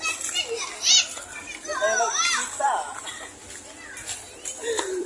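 High-pitched children's voices calling and squealing over general chatter, with the loudest squeals about a second in and again around two to two and a half seconds in.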